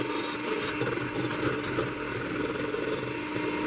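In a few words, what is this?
hand mixer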